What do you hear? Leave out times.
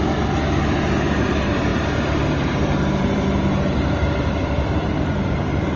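CLAAS Lexion 760 combine harvester's diesel engine running steadily, a continuous low hum with an even pitch.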